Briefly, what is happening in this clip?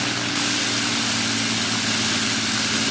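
The four Rolls-Royce Merlin V12 engines of an Avro Lancaster bomber running together during a ground engine run, a loud, steady sound of engines and propellers.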